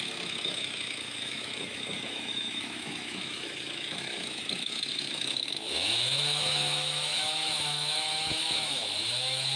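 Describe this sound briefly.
Petrol chainsaw cutting into a solid trembesi (rain tree) slab.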